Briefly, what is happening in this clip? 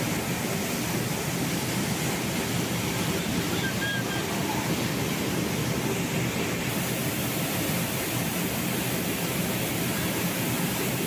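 Rice mill machinery running: a loud, steady rushing noise with a low hum under it.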